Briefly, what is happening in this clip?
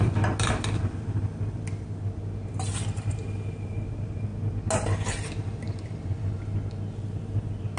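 A steel spoon clinking and scraping against steel pots as chicken and gravy are scooped from one pot and laid onto rice in a steel pressure cooker: scattered sharp clinks.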